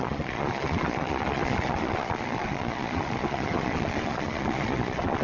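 Sea wind buffeting the microphone in uneven gusts, over the steady wash of surf breaking on the beach.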